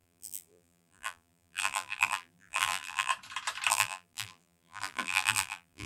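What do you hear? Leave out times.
Typing on a compact keyboard.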